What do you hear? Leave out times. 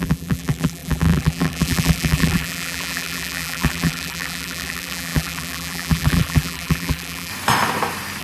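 Chicken pieces going into a pan of frying onion and masala, with a quick run of dull thumps.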